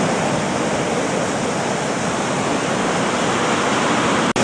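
Atlantic surf breaking and washing over a rocky shore, a steady rushing noise. The sound cuts out for an instant near the end.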